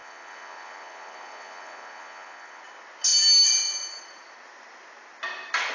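A metal tool strikes metal under the van with a loud clang that rings out for about a second, then two sharper metallic knocks follow near the end, over a steady shop hiss.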